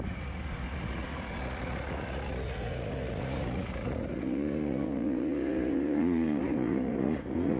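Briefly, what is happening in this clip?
Enduro dirt bike engine running under load over rough ground, revving up and down again and again as the throttle is worked.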